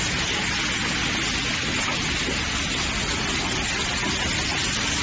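Automated valve packaging machinery running: a steady hiss over a low hum, with no distinct strokes.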